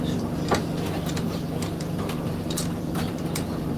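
A few short, sharp clicks and knocks, spaced irregularly, over a faint steady low hum.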